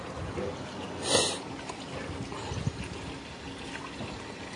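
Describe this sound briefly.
Water trickling steadily from a garden goldfish pond.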